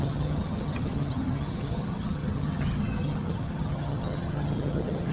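Wind rumbling on the phone's microphone, with a few short bird chirps scattered through. A thin, steady high tone comes in a little past halfway.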